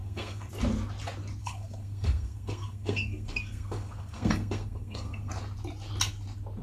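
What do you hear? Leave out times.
Close-miked eating sounds: lips smacking, chewing and fingers being sucked, heard as scattered sharp wet clicks.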